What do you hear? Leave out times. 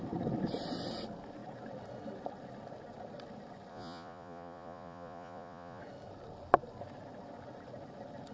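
Scuba diver breathing through a regulator underwater.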